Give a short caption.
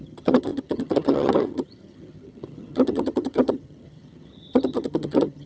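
Taekwondo sparring on foam mats.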